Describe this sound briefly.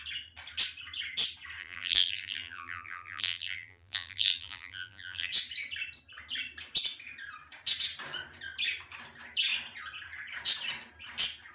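Budgerigars chattering and warbling without a break, with many sharp chirps and squawks: the excited calls of budgies in the breeding season, during courtship and mating.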